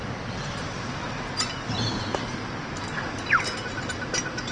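A few light, sharp metal clinks as a spanner and steel pit-lid lifting gear are handled, the loudest about three and a half seconds in, over a steady background of street traffic noise.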